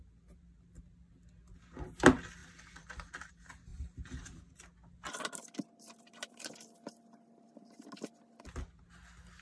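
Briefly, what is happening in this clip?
Paper being handled: faint craft-knife scoring on a printed photo.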